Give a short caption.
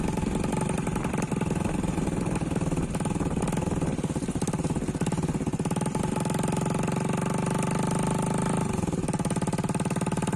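Modified Bajaj CT 100 motorcycle's single-cylinder four-stroke engine running under way through an upright tractor-style exhaust stack. The note stays steady and loud.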